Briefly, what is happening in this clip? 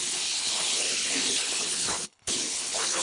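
Rust-proofing spray gun spraying Fluid Film onto a vehicle's underbody.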